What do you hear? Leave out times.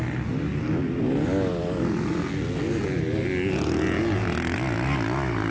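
Several motocross dirt bikes racing, their engines revving up and down through gear changes, with more than one bike heard at once.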